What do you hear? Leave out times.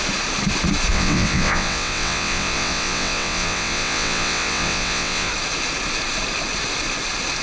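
Water rushing steadily through an artificial standing-wave surf ride as bodyboarders ride it.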